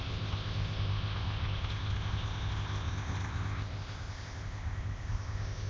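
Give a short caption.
Light aircraft's piston propeller engine running steadily as the plane taxis on the runway.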